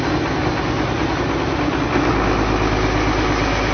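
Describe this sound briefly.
Band sawmill machinery running steadily, with a few sharp knocks as the heavy log is handled on the carriage.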